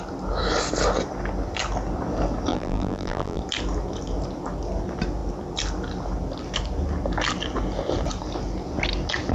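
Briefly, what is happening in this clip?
Close-miked mouth sounds of a person eating rice, fish and curry by hand: chewing, lip smacks and frequent short crunchy clicks.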